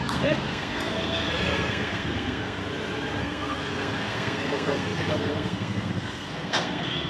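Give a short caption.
A vehicle engine running with a steady low rumble, under faint background voices.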